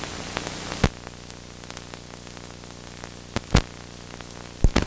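Steady hiss and a low electrical hum, broken by sharp thumps: one about a second in, another a little before four seconds, and a quick run of three near the end.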